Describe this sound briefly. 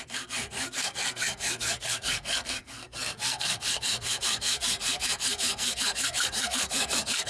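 Hacksaw cutting through a small brass bushing clamped in a bench vise: a steady run of quick back-and-forth strokes.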